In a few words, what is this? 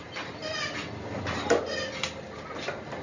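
metal disc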